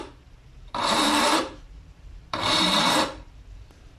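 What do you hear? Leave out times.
Hand file rasping across the bare end of a black-painted metal hand-plane part held in a vise: about nine long, even strokes.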